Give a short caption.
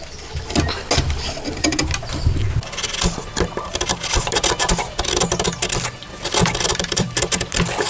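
Wood chisel pushed by hand through wood, paring off shavings: a series of crisp cutting and crackling sounds.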